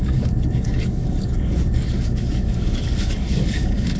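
Steady low rumble of an idling car heard inside its cabin, with faint rustles and ticks from a foil sandwich wrapper being handled while eating.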